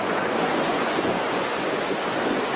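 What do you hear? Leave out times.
River whitewater rushing and splashing around a raft as it runs a rapid: a loud, steady noise of churning water.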